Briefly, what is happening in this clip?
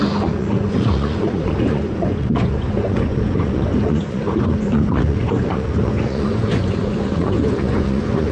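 Sounds of a fishing boat on the river: a steady low hum with scattered knocks and clunks.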